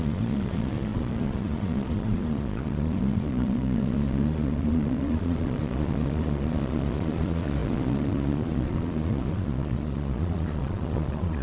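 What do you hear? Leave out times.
Ocean surf washing over a rocky shore at low tide, a steady roar heaviest in the low end. A faint low hum holds underneath and shifts pitch a few times.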